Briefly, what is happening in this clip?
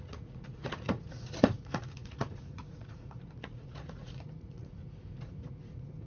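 A trading-card hobby box and its packs being handled as the box is opened.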